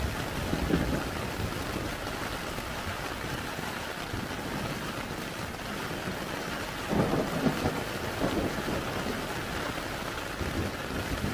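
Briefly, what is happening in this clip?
Heavy rain falling steadily on a tent, with several rolls of thunder.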